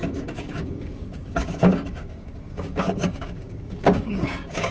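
Screwdriver scraping and prying against bent-up sheet metal, with scattered scrapes and two sharper knocks, one about one and a half seconds in and one near the end.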